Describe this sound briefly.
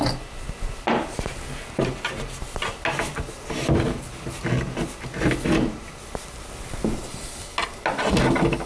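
Wooden furniture panels knocking and sliding against each other and the table as they are fitted together and turned over, a string of irregular knocks and scrapes.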